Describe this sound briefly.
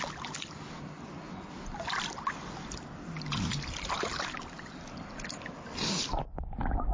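Small splashes and trickles of river water as a trout is handled in a landing net and lowered back into the river.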